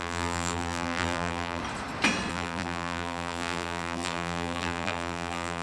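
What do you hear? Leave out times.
Intermodal freight cars rolling past on the rails.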